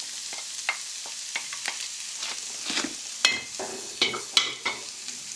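Chicken, onion and mushrooms frying in a nonstick pan on a gas burner: a steady sizzle with crackling pops as chopped peppers go in. A few sharp clinks and knocks come about halfway through.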